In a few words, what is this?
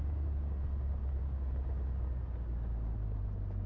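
vehicle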